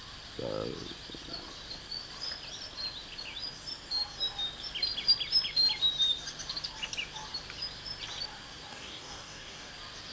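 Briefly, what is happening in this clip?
Small birds chirping and twittering in quick, high calls, scattered throughout.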